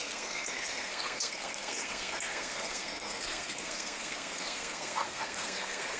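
Steady rain falling on leaves and foliage, with faint scattered drip ticks and a bird calling faintly a few times.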